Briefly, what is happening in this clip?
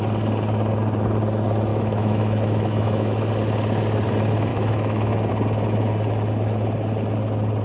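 Distant helicopter hovering, a steady low drone of rotor and engine that holds without a break.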